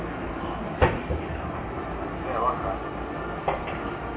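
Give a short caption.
Steady background hiss broken by four sharp knocks.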